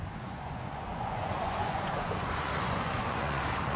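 Steady low rumble of a running car engine under a broad outdoor hiss that slowly grows louder.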